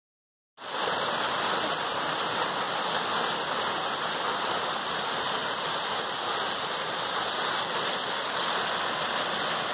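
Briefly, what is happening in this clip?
Rushing water of a waterfall and its stream running over rocks, carrying a really high volume of water.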